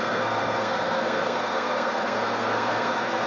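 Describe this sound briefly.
Aquarium air stone bubbling steadily, with the low, even hum of the air pump that feeds it.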